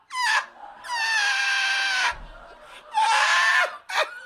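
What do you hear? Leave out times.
Two men laughing uncontrollably: several long, high-pitched, shrieking laughs with short breaks between.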